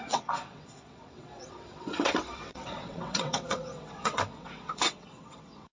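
Small clicks and scrapes of a light bulb being screwed into a plastic lamp receptacle: a quick run of clicks at first, then scattered single clicks, the sharpest about five seconds in.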